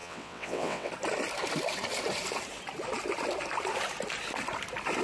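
A dog wading through a shallow stream, its legs splashing the water in short, irregular strokes over the steady trickle of the current.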